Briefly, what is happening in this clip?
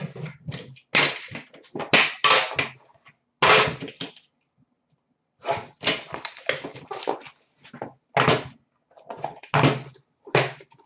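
Hands handling a metal trading-card tin and its cardboard shipping case on a glass counter.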